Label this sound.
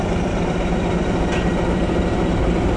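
diesel locomotive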